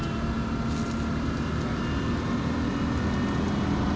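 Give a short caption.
Kubota SVL95-2S compact track loader running its diesel engine under load, with the Gyro-Trac 500HF forestry mulching head spinning and a whine that drifts up and down.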